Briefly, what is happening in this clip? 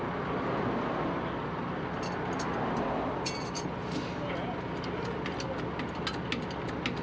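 Truck engine idling steadily.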